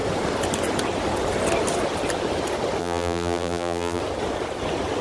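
Steady rushing noise of wind and water washing against the jetty rocks, with a few faint clicks in the first couple of seconds.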